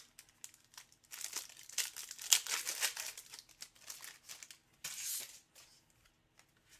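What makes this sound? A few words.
card pack wrapper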